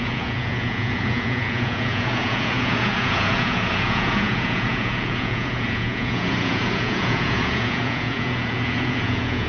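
Electric hair clipper running with a steady buzz while it is passed over a toddler's head to cut his hair short.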